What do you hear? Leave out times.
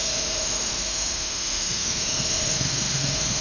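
Handheld electric sanitizer sprayer running, a steady motor whine over the hiss of disinfectant mist being sprayed onto luggage.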